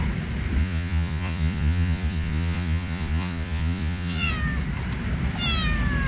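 Tabby kitten meowing twice in the second half, each meow falling in pitch, the second one longer.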